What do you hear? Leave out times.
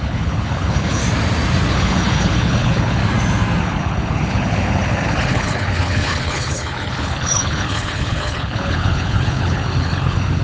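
Vehicles, a van, an SUV and a horse trailer, driving slowly past with a steady low engine and tyre rumble.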